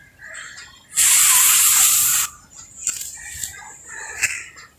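Ash gourd slices frying in hot oil in a pan as they are turned with a metal spatula: a loud burst of sizzling about a second in, lasting about a second and a half, then a few clicks and scrapes of the spatula against the pan.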